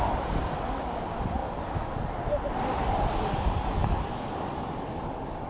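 Surf washing up on a sandy beach, with heavy wind buffeting the microphone.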